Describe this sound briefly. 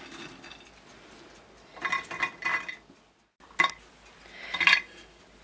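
Walnuts being ground in a hand-cranked rotary drum grater.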